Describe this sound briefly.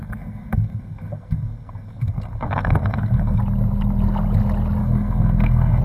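Small waves slapping and knocking irregularly against a plastic fishing kayak's hull.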